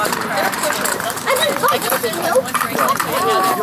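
A kick scooter's small wheels rolling and clacking over a brick-paver driveway, with a few sharp clacks about two seconds in, among children's and adults' voices.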